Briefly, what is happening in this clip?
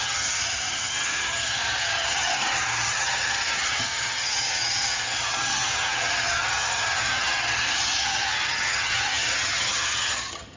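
Electric sheep-shearing handpiece running steadily, its comb and cutter buzzing as they clip through the fleece.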